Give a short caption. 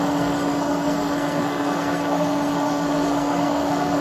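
HoMedics bubble footbath running with its basin empty.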